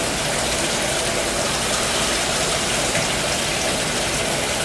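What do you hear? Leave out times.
Steady rushing background noise with a faint hum, like running water or plant machinery.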